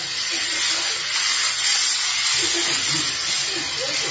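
Steady hiss, with quieter, indistinct voices underneath, most noticeable in the second half.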